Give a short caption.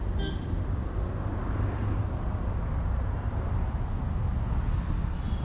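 Steady low rumble of road and wind noise while driving through city traffic, with car horns honking.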